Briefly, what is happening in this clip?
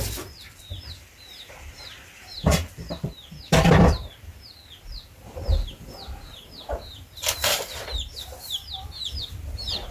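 Birds, chicken-like, cheeping rapidly in short high falling notes, with a few loud thuds among them.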